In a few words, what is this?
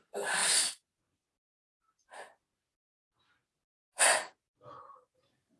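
breathing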